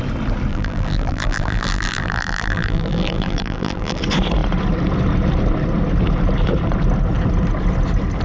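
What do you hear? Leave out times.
A 70 hp outboard motor running steadily, pushing an aluminium fishing boat across choppy water.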